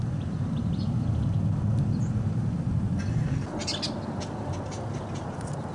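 A steady low rumble that eases a little about two and a half seconds in, then birds chirping in quick, short, high calls through the second half.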